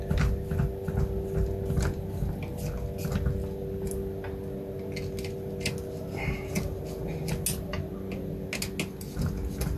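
Scattered small clicks and ticks of a hex driver turning screws into the plastic rear suspension link mounts of an RC crawler, over a steady low hum.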